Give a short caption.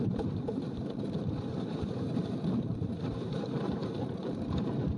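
Wind noise on the microphone of a payload camera descending under parachute.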